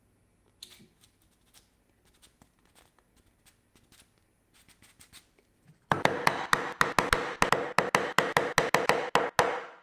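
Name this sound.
wood joint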